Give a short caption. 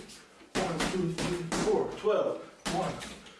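Gloved punches landing on a heavy punching bag in short combinations of one to four strikes, each a sharp thud, with a man's voice counting along between the groups.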